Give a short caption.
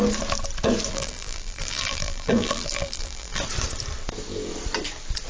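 Pasta being stirred and served from a frying pan: soft stirring and scraping with a few sharp clinks of utensils against the pan and a stoneware bowl, some ringing briefly, over a faint hiss.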